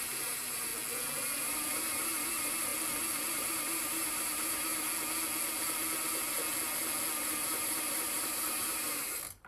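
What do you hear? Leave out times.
Triangle Sport HD140 electric line winder running steadily at speed, turning a big-game reel's handle to spool mono fishing line onto it.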